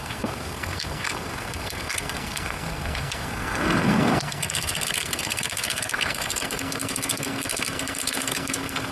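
Scattered light clicks and knocks of hands working the plastic thermostat housing into place, then, about halfway through, a long fast run of ratchet-wrench clicks as the housing bolts are run in.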